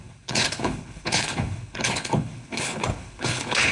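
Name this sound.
ratchet wrench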